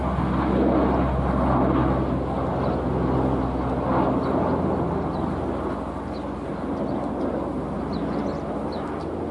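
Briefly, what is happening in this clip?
Propeller drone of a four-engine turboprop military transport plane of the C-130 Hercules type flying over, a steady low hum that swells and fades slowly.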